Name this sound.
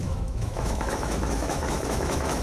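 food packaging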